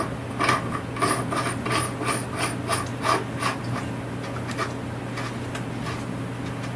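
Steel spindle nut carrying the rev-counter magnet being screwed by hand onto the threaded end of a Boxford lathe spindle: light metallic clicks and rubbing, about three a second, that stop about four and a half seconds in. A steady low hum runs underneath.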